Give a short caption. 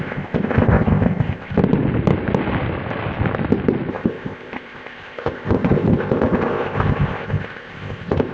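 Fireworks display: aerial shells bursting one after another in sharp bangs over a continuous dense crackling.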